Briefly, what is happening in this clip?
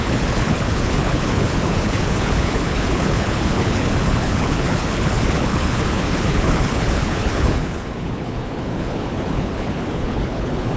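Fast whitewater of a creek in high flow, rushing steadily just below the bridge, with a waterfall upstream.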